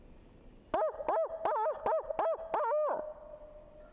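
A man's voiced barred-owl hoot, given as a locator call to make a roosted turkey gobbler gobble back. It is a loud, rapid run of about six wavering hoots lasting about two seconds and ending on a falling note.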